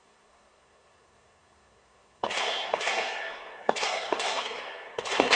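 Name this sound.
gunshot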